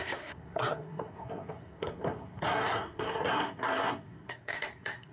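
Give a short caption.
Plastic wrapping rustling and crinkling as a platform shipping scale is unwrapped and handled, with scrapes and knocks against the desk.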